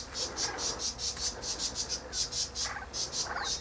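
An insect chirping in a steady, even, high-pitched pulse, about five chirps a second, with a couple of faint short sounds near the end.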